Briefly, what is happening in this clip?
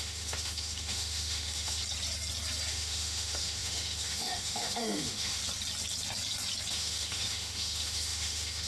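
Chicken strips sizzling in hot oil in a nonstick frying pan as they brown, stirred with wooden spatulas that give occasional light scrapes and taps.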